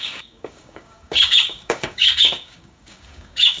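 Caged pet birds chirping: four short bursts of high calls, about a second apart.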